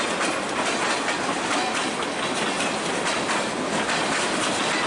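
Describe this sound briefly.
Cars of a mixed freight train rolling past at close range: steady noise of steel wheels on rail with constant clickety-clack as the wheels cross rail joints.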